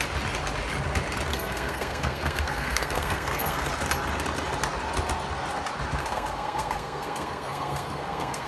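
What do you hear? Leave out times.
O scale model freight cars rolling past on three-rail track.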